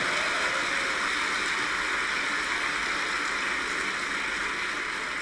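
Large crowd applauding steadily, a dense even clapping that eases off near the end.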